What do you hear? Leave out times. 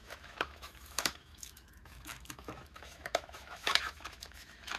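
Packaging crinkling and rustling in the hands, with irregular sharp clicks and crackles as a pack of sheet masks is handled and checked.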